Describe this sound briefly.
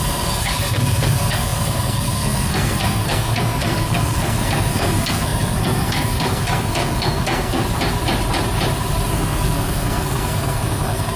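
Steady hiss of compressed air from a gravity-feed paint spray gun over a machine running steadily.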